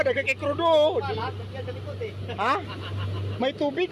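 An outboard motor running at speed, a steady low drone under excited voices and shouts, with a rising whoop about two and a half seconds in. The drone drops away briefly near the end.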